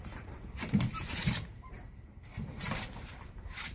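Pug puppies stirring in a blankets-lined plastic kiddie pool, with a few short bursts of scrabbling and rustling on the plastic and cloth.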